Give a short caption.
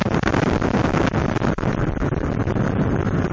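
Motorcycle under way on a road, with heavy wind buffeting on the microphone over the engine.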